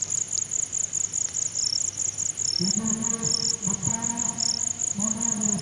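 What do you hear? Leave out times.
Crickets chirring in a steady, rapidly pulsing high trill. A few short low calls sound at intervals.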